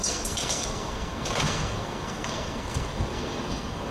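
Steady outdoor city background noise with a quick run of high metallic clinks that stops within the first second. A single whooshing sweep comes about one and a half seconds in, followed by a couple of faint clicks.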